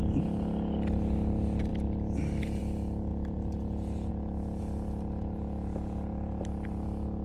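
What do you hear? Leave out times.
Portable 3500-watt generator running steadily: a constant hum made of several steady tones.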